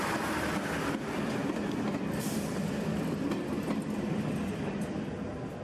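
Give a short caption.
First-generation diesel multiple unit passing close by, its underfloor diesel engines running and its wheels running on the rails.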